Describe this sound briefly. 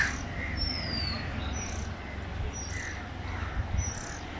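Birds calling outdoors.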